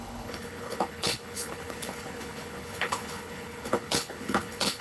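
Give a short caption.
Pneumatic brad nailer firing brads into thin alder face-frame strips on a plywood shelf unit.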